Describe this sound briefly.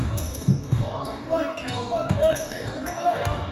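Basketball being dribbled on a hardwood gym floor during a game, repeated bouncing thuds echoing in a large hall, with players' and spectators' voices throughout.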